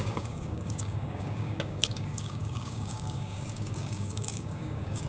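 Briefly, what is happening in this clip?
Crinkling, tearing and crunching from handling KFC fried chicken and its paper packaging.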